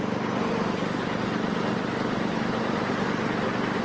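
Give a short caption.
Heavy diesel construction machinery running steadily at idle, a constant low hum with several steady tones that does not change.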